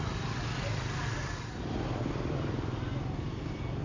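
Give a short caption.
Street traffic of motorbikes and scooters running and passing close by, a steady engine rumble.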